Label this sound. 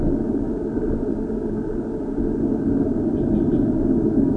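traffic noise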